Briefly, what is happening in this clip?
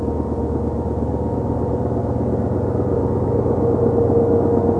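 Two DF4B diesel-electric locomotives working hard uphill with a freight train, heard from afar.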